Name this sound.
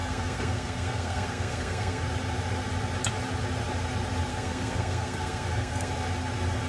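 deep frying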